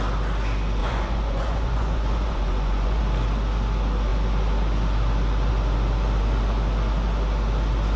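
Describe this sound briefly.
Celluloid-type table tennis ball clicking off bats and table in a few short clusters.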